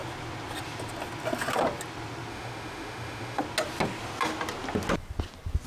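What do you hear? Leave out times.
A mini fridge being opened and a can of sparkling water pulled from among the other cans inside: a run of clicks, knocks and aluminium-can clinks.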